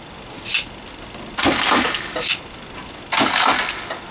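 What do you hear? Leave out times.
Sharp metallic clinks and rattles of metal tools or parts being handled and set down.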